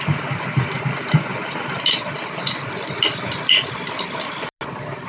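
Whole green cardamom pods frying in hot oil: a faint, steady sizzle with scattered small pops and crackles.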